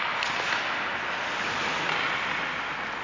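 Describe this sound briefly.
Ice hockey in play: skate blades scraping and hissing on the ice, swelling and fading, with scattered sharp clacks of sticks and puck.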